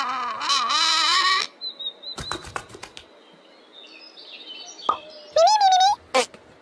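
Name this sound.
cartoon voices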